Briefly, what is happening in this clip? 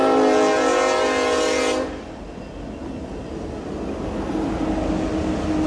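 Horn of Norfolk Southern SD70ACe No. 1071, leading a freight train.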